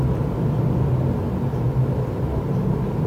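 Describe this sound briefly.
A paper CD booklet being worked out from under the tabs of a plastic jewel case lid.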